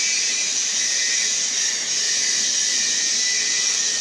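Electric welding positioner running as its table tilts: a steady, loud, high-pitched hiss with a faint whine, dipping briefly about two seconds in.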